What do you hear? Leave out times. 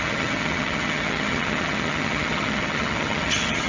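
Caterpillar 3208 diesel engine of a crane truck running steadily, with a constant high tone over the engine sound.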